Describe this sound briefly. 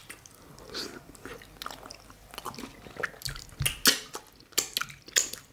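Close-up mouth sounds of people eating fufu and banga soup by hand: chewing and biting, with frequent irregular wet clicks and smacks.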